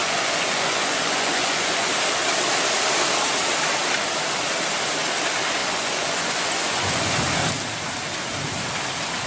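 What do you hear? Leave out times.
Storm noise of strong gusting wind and heavy rain: a loud, steady rushing hiss that swells and eases with the gusts.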